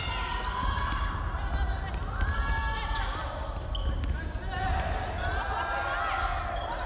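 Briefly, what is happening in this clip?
Basketball dribbled on a hardwood gym floor, with players' voices calling out across the court.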